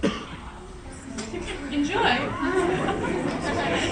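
Indistinct chatter of several voices, with a single sharp click just after the start.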